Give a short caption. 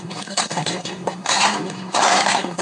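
Foil trading-card pack being torn open and crinkled by hand.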